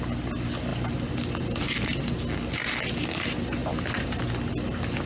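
Pages of a hardcover picture book being turned and handled: a series of soft, faint paper rustles.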